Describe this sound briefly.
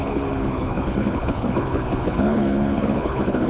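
Dirt bike engine running continuously, its pitch rising and falling again and again as the throttle is opened and closed over rough ground, with wind hiss on the helmet microphone.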